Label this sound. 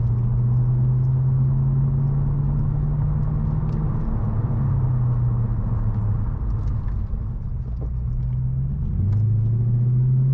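car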